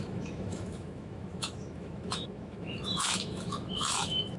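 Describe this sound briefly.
Crisp potato chips crunching as they are bitten and chewed close to the microphone, in sharp separate cracks, with the dry rustle of the chip pile as a hand digs in for more.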